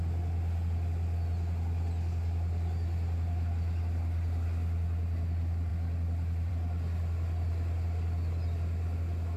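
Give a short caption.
Sightseeing boat's engine running under way with a steady low drone, over the rush of the wake and wind.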